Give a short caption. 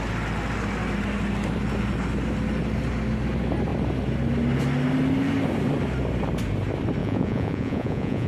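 Vehicle engine running with road noise and wind buffeting the microphone, heard aboard a moving vehicle in traffic.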